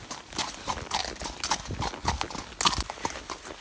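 Horse's hooves striking and crunching on a gravel road, an uneven run of hoofbeats about three a second.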